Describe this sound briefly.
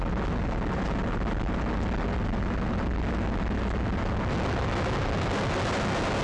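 Monster truck's engine running under load as it drives over a rough dirt track, very loud and steady, with wind buffeting the microphone.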